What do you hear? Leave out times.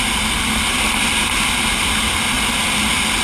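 Steady rush of air over a glider's canopy and fuselage in flight, heard from inside the cockpit.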